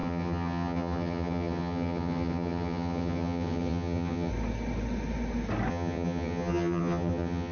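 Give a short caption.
Hidromek backhoe loader's diesel engine running steadily while the rear bucket digs in a shallow pond.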